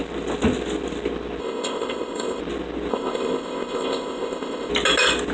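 Metal forks clinking and scraping on ceramic dinner plates during a meal, in scattered light clicks, with a short louder clatter about five seconds in.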